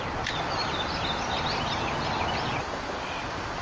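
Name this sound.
birds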